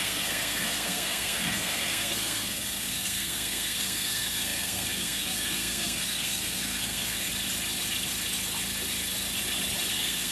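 An engine running steadily at an even speed, a constant hum with hiss and no change in pitch.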